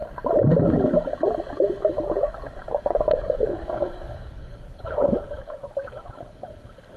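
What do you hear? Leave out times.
Muffled underwater sound through a camera's waterproof housing: water gurgling and bubbling, with many short knocks and clicks.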